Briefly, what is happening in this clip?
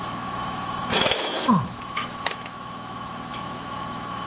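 Pneumatic wrench run in four short bursts, each winding down as it stops, loosening the bolts that hold the worn shares of a tillage machine so they can be changed.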